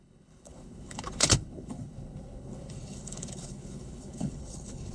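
Car engine running, heard from inside the cabin as a low steady rumble. There are a few handling clicks and knocks, with a sharp click about one and a half seconds in.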